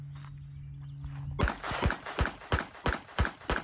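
Ruger LCP II Lite Rack .22 LR pistol fired in a quick string of about eight shots, roughly three a second, starting about one and a half seconds in. It cycles without a stoppage on CCI Velocitor and Mini-Mag ammunition.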